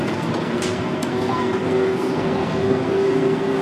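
Inside a NAW trolleybus on the move: the electric traction drive's steady whining hum, edging slightly up in pitch as it gathers speed, with a few light clicks and rattles from the body.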